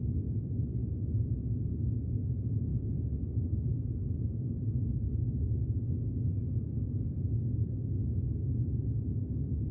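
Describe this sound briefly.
Steady low cabin noise of an Embraer E195 climbing after takeoff: its two GE CF34-10E turbofan engines and the rush of air, heard from a window seat over the wing, with a faint steady high whine above it.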